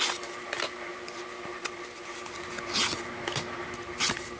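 Yu-Gi-Oh! trading cards being flipped through one by one in the hand: faint, short swishes and flicks of card stock sliding off the stack, about five of them, over a faint steady hum.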